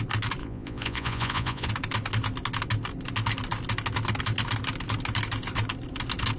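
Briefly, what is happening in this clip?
Computer keyboard being typed on fast and steadily while copy-typing a passage.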